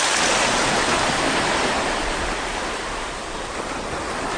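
Sea water and surf: a steady rushing wash that slowly grows quieter.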